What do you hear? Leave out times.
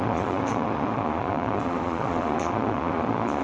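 Steady drone of drilling rig machinery on the rig floor.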